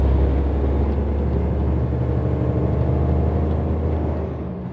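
Semi truck's diesel engine pulling up a highway on-ramp, heard from inside the cab: a steady low drone with road noise that dips briefly near the end.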